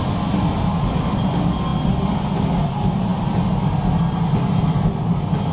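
Natural gas–oxygen burner firing steadily into a home-built cupola furnace to preheat it, a continuous deep roar.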